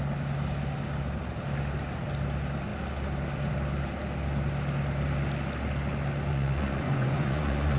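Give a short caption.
Diesel engines of boats passing on a river, a steady low chugging hum. The sound shifts abruptly a few times.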